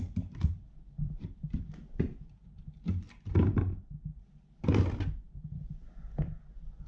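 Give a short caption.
Irregular thuds and knocks on old bare wooden floorboards as boots step across them and kick at a loose board.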